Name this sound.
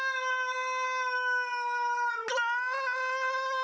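man yelling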